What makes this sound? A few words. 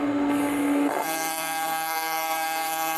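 welding arc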